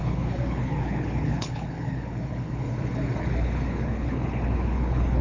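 Steady low rumble of road traffic and engines, with a single sharp click about one and a half seconds in.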